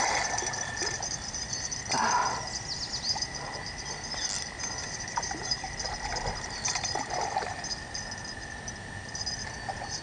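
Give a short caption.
Frogs calling by the water: a steady high-pitched trill.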